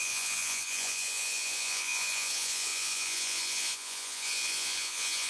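Turning tool cutting the inside of a segmented pear-wood vase spinning on a wood lathe: a steady hissing scrape with a thin steady tone in it. The cut eases off briefly about three and a half seconds in and again near the end.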